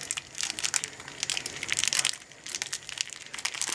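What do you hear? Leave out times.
Candy wrappers crinkling and tearing as they are pulled open by hand: an irregular run of crackles and small snaps.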